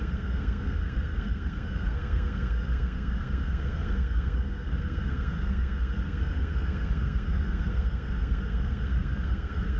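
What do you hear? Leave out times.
Tanarg flex-wing trike's engine and pusher propeller running steadily in flight.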